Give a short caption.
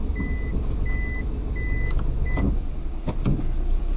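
A car's reverse-gear warning beeping inside the cabin.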